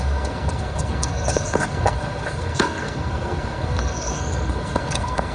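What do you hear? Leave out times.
Tennis balls struck by rackets and bouncing on a hard court during a doubles rally.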